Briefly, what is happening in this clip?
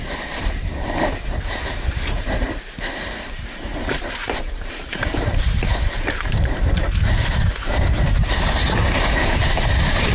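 Downhill mountain bike ridden fast over a rough dirt track, heard from a camera on the bike or rider: frequent knocks and rattles of the bike over bumps and roots, with tyre noise on dirt.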